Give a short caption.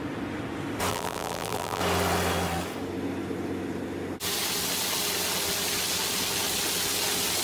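Compact utility vehicle's engine running steadily, with the dense hiss of its rotating weed brush scrubbing paving stones. The sound changes abruptly several times.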